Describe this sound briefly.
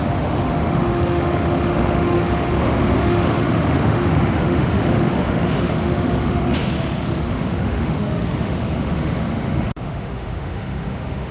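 Heavy city traffic of cars, buses and trucks running past, a steady rumble of engines and tyres.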